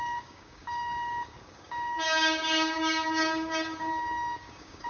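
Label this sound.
level crossing beeper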